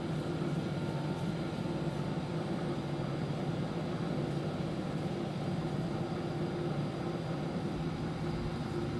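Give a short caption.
A steady machine hum with several held tones, unchanging in level throughout.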